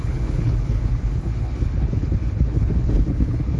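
Steady low rumble of road and wind noise inside a moving car's cabin, with wind buffeting the phone's microphone.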